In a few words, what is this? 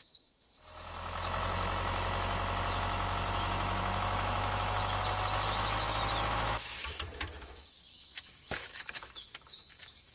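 engine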